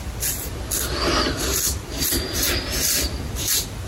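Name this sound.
safety razor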